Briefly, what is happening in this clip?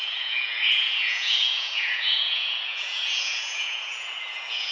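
Many birds chirping together in a dense, continuous chorus of short, high calls.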